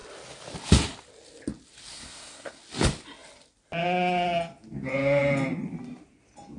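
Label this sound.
sheep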